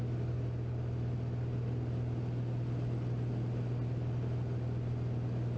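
Navion single-engine light aircraft's piston engine and propeller running steadily, a loud, deep, unbroken drone heard from inside the cockpit.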